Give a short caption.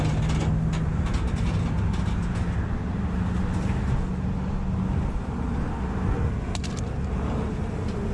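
Vehicle engines running steadily close by, with road traffic passing.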